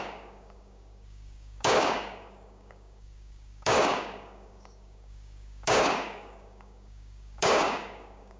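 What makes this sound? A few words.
pistol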